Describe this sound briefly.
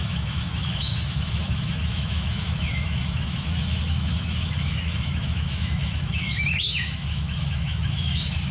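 Outdoor ambience.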